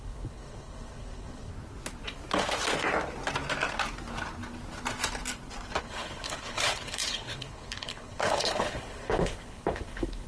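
Small cardboard box being handled and opened: scattered clicks and rustles of card, with sharper knocks about two seconds in and again near the end.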